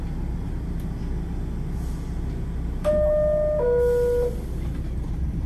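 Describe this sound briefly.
Inside a New York City subway car, a steady low rumble.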